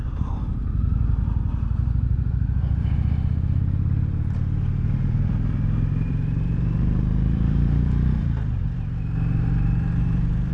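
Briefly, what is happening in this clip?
V-twin cruiser motorcycle engine pulling away from a stop and accelerating.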